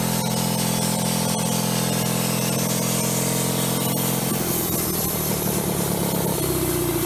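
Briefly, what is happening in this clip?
Kohler engine driving a bandsaw sawmill while the blade cuts a log, running at a steady high pitch.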